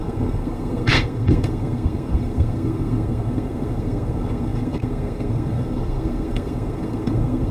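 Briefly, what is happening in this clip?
Small tools and tiny parts handled on a silicone work mat.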